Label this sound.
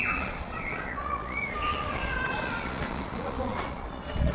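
bird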